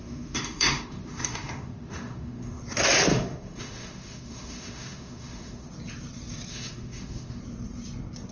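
Wooden chopsticks set down on a plate, a few light clicks about half a second in, then a short loud rustle of a paper tissue pulled and crumpled as hands are wiped.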